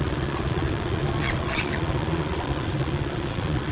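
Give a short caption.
Outdoor background noise: a steady low rumble under a constant thin high tone.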